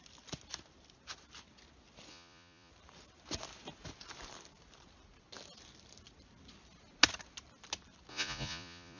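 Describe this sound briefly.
Dry wooden sticks and poles being handled and pushed upright into the ground, faint, with scattered knocks and clicks over a dry crackling rustle.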